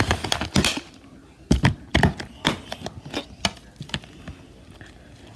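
Sharp clicks and taps from a plastic DVD case being handled, a quick run of them in the first second, then a few scattered clicks.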